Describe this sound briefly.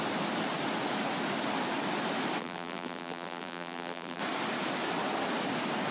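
Ocean surf, small waves breaking and washing up the shore: a steady rushing hiss that swells slightly a few times.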